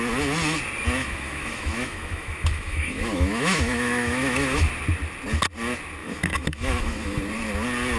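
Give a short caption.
2005 Yamaha YZ125's 125cc single-cylinder two-stroke engine, ridden hard along a tight trail, its revs rising and falling over and over as the throttle is worked. Sharp knocks sound now and then over a low rumble.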